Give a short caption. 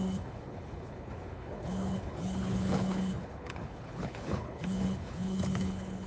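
Street noise with a steady ringing tone that stops and comes back briefly.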